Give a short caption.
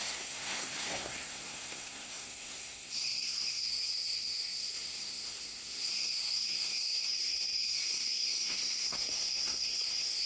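Insects droning steadily at several high pitches.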